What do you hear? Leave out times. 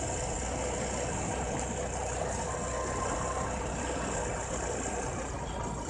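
Bajaj Discover 150F motorcycle's single-cylinder four-stroke engine running steadily on the move, with wind rushing over the microphone.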